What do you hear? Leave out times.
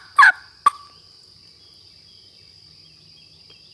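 Turkey yelping.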